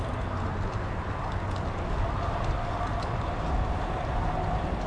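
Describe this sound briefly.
Riding a bicycle on a paved trail: wind on the microphone and tyre noise make a steady low rumble.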